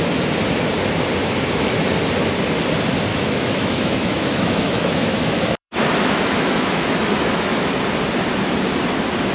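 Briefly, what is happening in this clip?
Steady roar of the Iguazu Falls.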